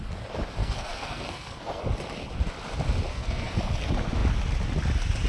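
Snowboard sliding through powder snow, a steady hiss, with wind buffeting the microphone in a low rumble.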